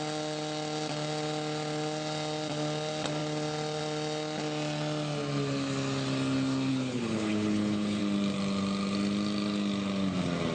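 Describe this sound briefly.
Portable fire pump engine running at high speed, pushing water through the hoses to the nozzles.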